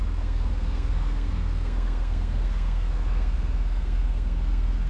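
Steady noise aboard a small fishing boat in heavy rain: a low rumble with an even hiss of rain over it, unchanging throughout.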